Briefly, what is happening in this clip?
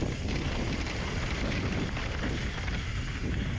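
Wind buffeting the camera microphone over the continuous rumble and rattle of an enduro mountain bike's tyres and frame riding fast downhill over dirt, roots and loose gravel.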